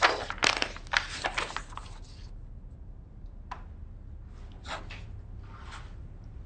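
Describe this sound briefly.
Papers rustling and being handled, with scattered small clicks of desk work.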